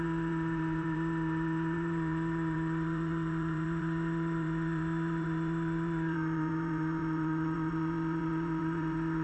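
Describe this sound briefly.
Finwing Penguin RC plane's electric motor and propeller running in flight, picked up by its onboard camera as a steady whine over a low rush of wind.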